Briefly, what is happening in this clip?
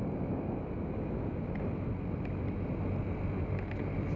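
Wind buffeting the microphone on a moving motorbike, with the bike's engine running steadily underneath.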